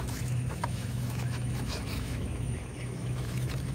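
Cardboard packaging and a paper manual being handled: a few light taps and rustles over a steady low hum.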